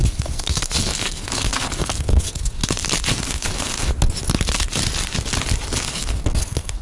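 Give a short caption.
Dyed gym chalk blocks being broken and crushed in the hands: a dense, continuous crisp crunching and crumbling.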